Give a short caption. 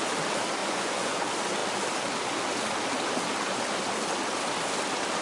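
Small rocky stream running over and between boulders: a steady, even rush of water.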